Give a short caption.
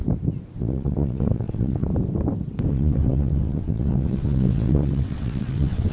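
Wind buffeting a phone's microphone outdoors: a loud, steady low rumble that never lets up.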